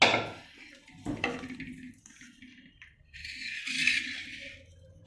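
Wooden spatula knocking against a cooking pan and serving bowl as curry is scraped out: one sharp knock right at the start, a smaller one about a second later, then a short stretch of rustling and one more knock near the end.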